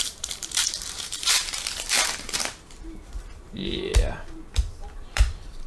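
A foil Panini Excalibur trading-card pack being torn open, the wrapper ripping and crinkling in several quick bursts, followed by a few light clicks of cards being handled.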